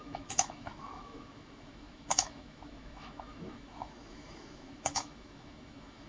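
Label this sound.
computer mouse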